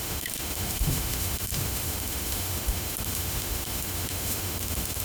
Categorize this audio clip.
Sound effects > Natural elements and explosions